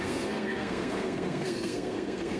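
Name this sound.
freight train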